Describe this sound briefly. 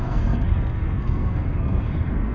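A steady low rumble with a few small clicks and taps as a screwdriver pries at a plastic wheel center cap.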